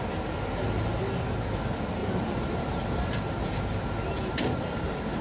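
Inside a Mercedes-Benz Citaro C2 city bus under way: steady engine and road rumble with a faint steady whine, and one sharp knock about four and a half seconds in.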